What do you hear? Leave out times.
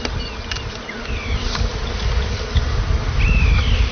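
Flies buzzing steadily around an elephant carcass.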